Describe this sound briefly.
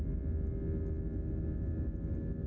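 Airliner engines running during the climb after takeoff, heard inside the cabin as a loud, steady rumble with several steady humming tones.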